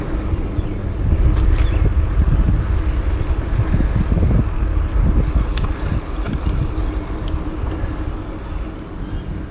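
Wind rushing over the microphone and tyre noise of a bicycle rolling along an asphalt street, a low rumble that swells about one and a half seconds in and eases off near the end.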